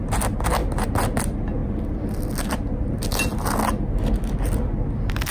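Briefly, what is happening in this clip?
Table knife scraping butter across a slice of dry, crisp toast: runs of quick, scratchy strokes with short pauses between them.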